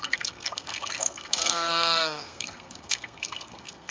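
Water from a kitchen tap trickling and splashing over a ceramic bowl as it is rinsed by hand, with many small drips and clicks. About halfway through, a short pitched tone sounds for just under a second, sagging slightly as it ends.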